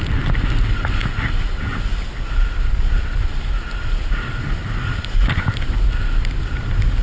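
Snowboard carving through deep powder with wind on a body-mounted camera: a steady low rush of snow and air, with scattered small clicks and one sharper knock about five and a half seconds in.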